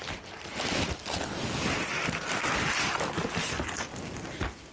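Plastic wrapping and packaging rustling and crinkling as they are handled and pulled off a boxed plaque, with a few soft knocks.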